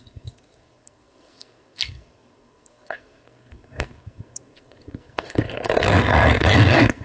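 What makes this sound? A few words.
makeup packaging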